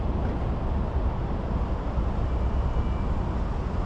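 Steady low rumble of road traffic, with a faint thin high whine about halfway through.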